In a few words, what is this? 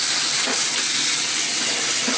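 hiss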